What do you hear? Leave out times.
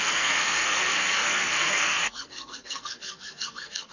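Electric angle grinder with an abrasive disc grinding the steel blade of a billhook, a steady loud high-pitched grinding noise as the edge is ground.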